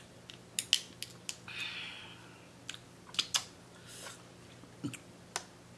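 Close-miked eating sounds: sharp clicks and cracks of mussel shells handled and pried apart between the fingers, with wet mouth noises of chewing and sucking.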